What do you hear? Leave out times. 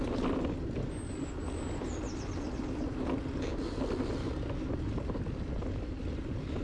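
Wind rushing over a GoPro Hero 9's microphone while riding a road bike, with steady rumble from the tyres on the road.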